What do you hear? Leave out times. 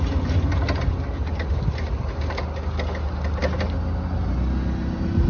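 Mitsubishi FGC15K propane forklift's engine running steadily as the truck drives and turns.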